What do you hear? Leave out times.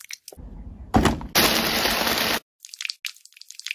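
Kitchen prep sounds for a blended strawberry milk drink: a few light clicks and taps.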